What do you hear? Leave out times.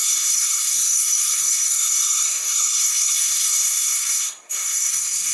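Harbor Freight tile saw running and cutting rock.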